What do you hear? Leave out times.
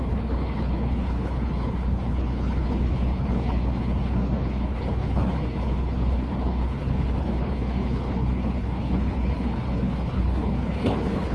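Running noise inside an MTR Tung Chung Line A-train electric multiple unit: a steady low rumble of the train travelling along the track.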